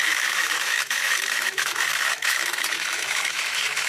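Motorized plastic toy train running along its track, its motor and gears making a steady whirring, with a few brief dropouts.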